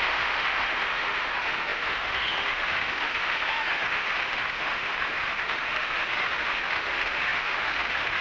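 Studio audience applauding steadily after the number ends.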